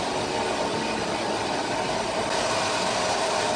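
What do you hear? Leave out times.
A hair dryer's motor and fan running steadily.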